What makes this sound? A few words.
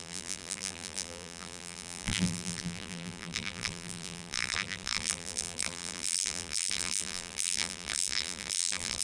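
ratchet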